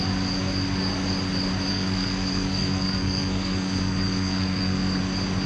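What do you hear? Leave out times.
Electric fans running: a steady whirring hum with a constant thin high whine over it.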